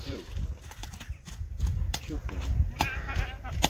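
A farm animal's short, high, wavering call about three seconds in, over a low rumble and a few faint clicks.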